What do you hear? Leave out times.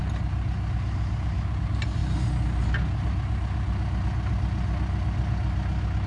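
Backhoe loader's diesel engine running steadily while the rear digging arm is worked.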